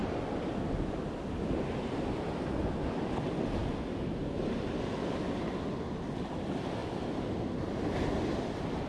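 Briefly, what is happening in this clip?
Surf breaking and washing up a sandy beach, with wind buffeting the microphone.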